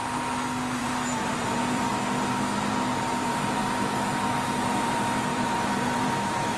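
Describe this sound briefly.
Grapple truck's engine running steadily to power its hydraulic knuckle-boom crane, a steady hum with a high tone over it that shifts slightly in pitch as the grapple lifts and places a big log section.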